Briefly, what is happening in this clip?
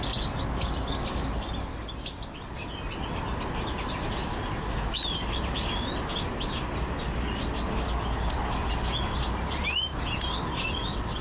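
Small aviary songbirds chirping and twittering continuously, many short high calls overlapping.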